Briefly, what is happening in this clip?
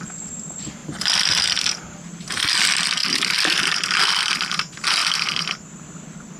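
A high, steady insect buzz, with several bursts of crackling, rustling noise.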